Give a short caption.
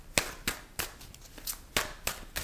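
A tarot deck being shuffled by hand.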